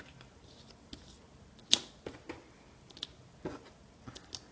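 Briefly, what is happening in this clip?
Small plastic tile spacers being set down one at a time on a laminated paper mat.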